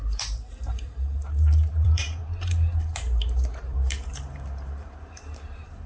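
Gloved fingers handling and turning a cardboard iPhone X box: scattered sharp clicks and light scrapes of the box against the fingers, over a low rumble.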